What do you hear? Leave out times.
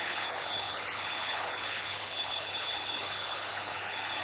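Toni & Guy hot-air volumiser brush running steadily, a rush of blown air with a constant high whine from its fan motor.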